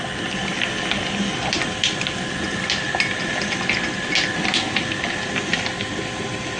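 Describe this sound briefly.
Model railway train, a G5 tank locomotive with three coaches, running through pointwork.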